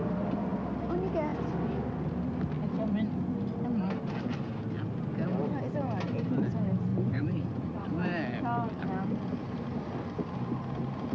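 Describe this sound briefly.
Double-decker bus's diesel engine running as it pulls up to the stop and passengers board, a steady low rumble under indistinct voices.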